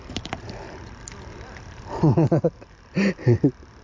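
A man's voice making two short wordless sounds past the middle, after a few light clicks and taps from handling the fishing line.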